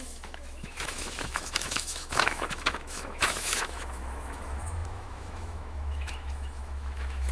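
Sheets of paper rustling and crinkling as they are handled and fed onto burning charcoal to light it, with a cluster of sharp rustles in the middle, over a steady low rumble.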